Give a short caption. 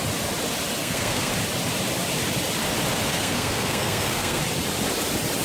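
Storm of heavy rain and strong wind: a steady hiss of rain and wind.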